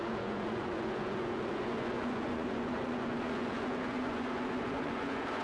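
Stock-car race engines running at speed around the oval, very loud, their engine note drifting slowly in pitch as the cars come by.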